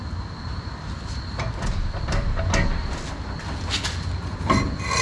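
Scattered light metal clicks and knocks as a new upper ball joint's stud is worked into the upper control arm of a Chevrolet Trailblazer's front suspension, over a steady low hum, with a short squeak or clank near the end.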